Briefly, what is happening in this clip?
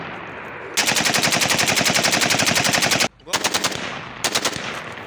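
Kalashnikov-pattern assault rifles firing on full automatic into the air. First come short bursts of a few rounds each.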